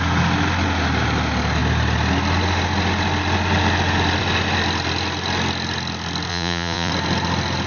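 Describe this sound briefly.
Sonalika tractor's diesel engine running steadily under load, driving a rear-mounted rotary tiller that churns through dry soil.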